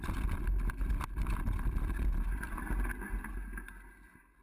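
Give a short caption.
Mountain bike ridden fast over a wooden plank boardwalk: a loud, constant rumble and rattling clatter from the tyres on the boards, with heavy wind buffeting on the camera's microphone.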